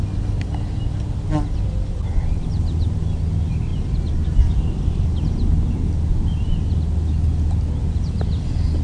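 Outdoor ambience: a steady low hum, with a short squeak about one and a half seconds in and a few faint, brief high chirps.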